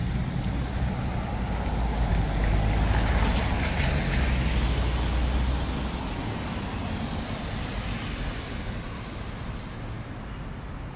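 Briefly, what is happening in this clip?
Street traffic.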